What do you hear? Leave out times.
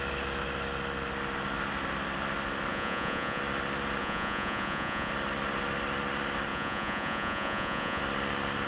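Paramotor engine and propeller running steadily at an even pitch in flight, heard close up from the pilot's position.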